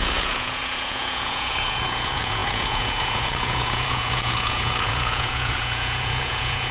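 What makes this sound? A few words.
electric knife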